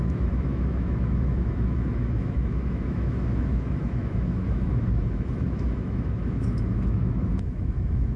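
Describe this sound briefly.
Car cabin noise while driving: a steady low rumble of engine and tyres.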